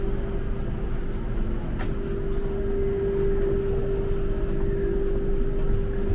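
Double-deck electric passenger train standing at the platform, its onboard equipment giving a steady hum with a low rumble underneath.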